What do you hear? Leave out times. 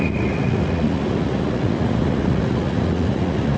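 Freight train of container wagons rolling through a station: a steady low rumble of wheels on rail, with short high wheel squeals several times in the latter part.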